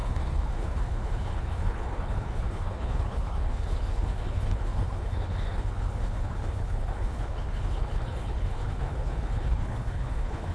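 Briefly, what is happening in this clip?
Steady low outdoor rumble, typical of wind on the microphone, with faint short bird chirps now and then.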